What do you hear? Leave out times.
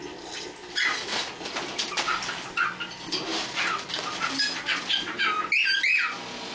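Pet parrots calling: a running string of short, sharp chirps and squawks.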